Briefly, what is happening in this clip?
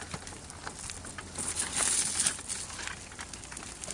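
Gravel and grit crackling and crunching under the tyres of a powered wheelchair and under walking feet on broken, gravel-strewn asphalt. A low steady hum runs underneath.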